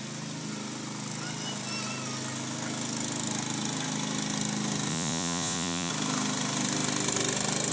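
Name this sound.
riding mower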